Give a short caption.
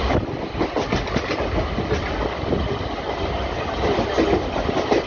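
Electric suburban local train running steadily, its wheels clattering over the track.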